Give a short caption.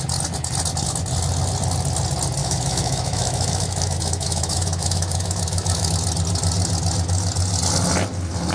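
1970 Chevelle SS's 396 Turbo-Jet big-block V8 running at a steady idle through its dual exhausts.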